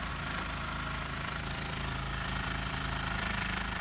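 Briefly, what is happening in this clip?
Agrison mini excavator's engine running steadily while the machine digs. The note swells briefly several times as the boom and bucket work.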